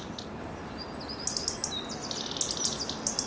46 St. Francis Road
Recorder during the flypath closure week due to the ash cloud.
Recorder: Edirol R4Pro
Microphones Oktava MK-012 in Bluround® setup
18 April, 09:45